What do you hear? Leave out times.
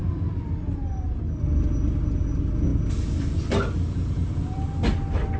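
VDL SB200 bus's diesel engine and drivetrain heard from inside the passenger cabin, running steadily under way.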